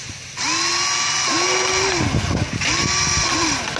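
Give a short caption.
Huina radio-controlled excavator's small electric motors whining as the arm, bucket and tracks work, the pitch rising and falling in short spurts with a few sharp knocks between.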